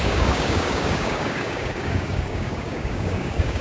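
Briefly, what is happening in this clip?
Sea surf washing onto a beach, a steady rush that swells and eases, with wind rumbling on the microphone.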